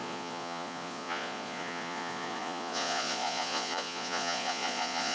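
A motor engine running, joined about halfway through by a louder, rapid, irregular rattling.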